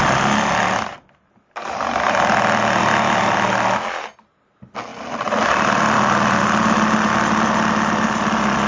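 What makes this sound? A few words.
reciprocating saw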